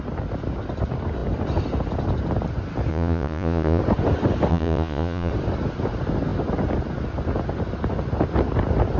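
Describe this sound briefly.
Wind buffeting the microphone through the open window of a moving vehicle, over the vehicle's road noise.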